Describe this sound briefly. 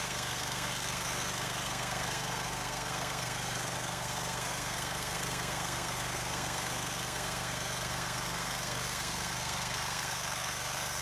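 Rotakt walk-behind rotary tiller's petrol engine running steadily under load as its tines churn the soil.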